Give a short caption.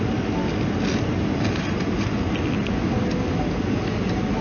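Steady cabin roar inside a Boeing 737-400 on final approach: its CFM56 jet engines and the airflow over the airframe with flaps extended, heard from a seat behind the wing.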